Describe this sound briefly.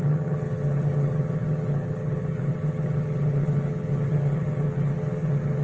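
Outboard motor of a small river taxi boat running steadily at cruising speed, a constant drone that does not change in pitch, with water rushing along the hull.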